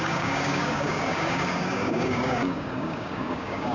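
Steady outdoor background noise with faint, indistinct voices.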